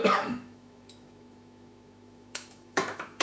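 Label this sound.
scissors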